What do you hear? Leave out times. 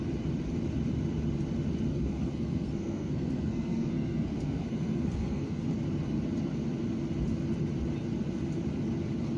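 Steady low rumble of a Boeing 737-800's jet engines at taxi power, heard inside the passenger cabin, with an even hum running through it.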